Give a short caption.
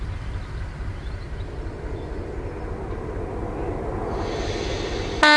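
Class 73 electro-diesel locomotive running on its diesel engine with a steady low rumble.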